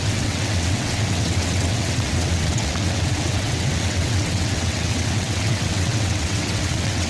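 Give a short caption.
Steady sun-shower rain, an even hiss of many drops with a constant low rumble beneath, unchanging throughout.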